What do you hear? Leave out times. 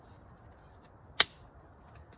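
Wood campfire crackling.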